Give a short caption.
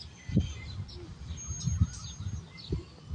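A faint emergency-vehicle siren wailing, its pitch sweeping slowly up and down.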